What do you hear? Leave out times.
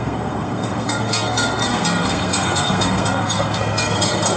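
Railroad grade-crossing warning bell ringing in rapid, regular strokes as the crossing gates come down.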